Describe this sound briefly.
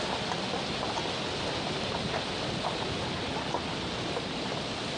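Fast white-water mountain river rushing over boulders: a steady, unbroken rush of water.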